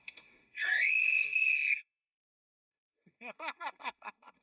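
A loud, shrill whistle that slides up in pitch and holds steady for about a second before cutting off. About a second and a half later, a quick run of short, rising vocal whoops follows.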